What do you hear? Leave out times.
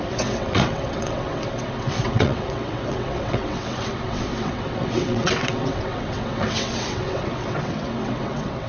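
Crab being eaten by hand at a dining table: scattered sharp clicks and knocks of crab shell and tableware.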